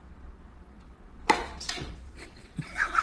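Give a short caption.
Wooden knocks and clacks from a whack-a-mole style cat toy: a few separate sharp knocks.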